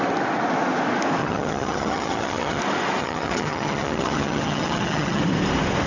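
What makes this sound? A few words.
vehicle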